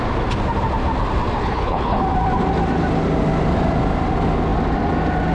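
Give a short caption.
Racing kart engine running hard on track.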